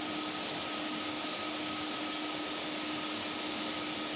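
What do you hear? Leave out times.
Hydraulic power pack's electric motor and pump running steadily: an even mechanical drone with two constant whining tones, one low and one higher.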